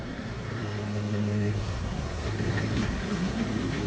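Steady low hum of a store's background machinery, such as ventilation or refrigeration, with a few faint clicks about three seconds in.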